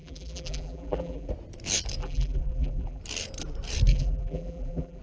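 Via ferrata carabiners clinking and scraping against the steel safety cable as a climber moves up, in a few irregular bursts with the loudest a little over one and a half seconds in, along with low scuffs and knocks of the climber on rock.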